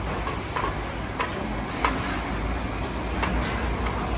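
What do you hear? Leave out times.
Steady low rumble of a moving vehicle.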